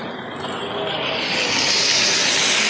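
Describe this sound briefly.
3-rail O scale model train running past close by.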